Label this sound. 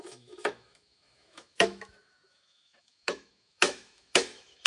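chopping wood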